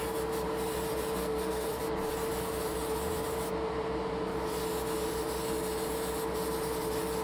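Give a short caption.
Airbrush painting setup running: a small motor's steady hum under an even airy hiss.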